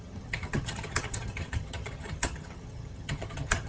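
Typing on a computer keyboard: a fast, uneven run of key clicks as a sentence is typed.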